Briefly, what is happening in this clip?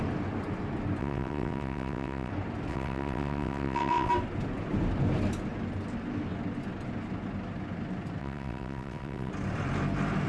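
Air-cooled Deutz F4L912 diesel of an Otokar M-2000 minibus running under way, heard from inside the cab.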